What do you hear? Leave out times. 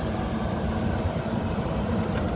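JCB 3DX backhoe loader's diesel engine running steadily under load while the backhoe digs, with a few short knocks.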